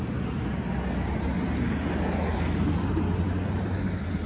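Road traffic noise: a steady low rumble of passing cars that swells slightly two to three seconds in.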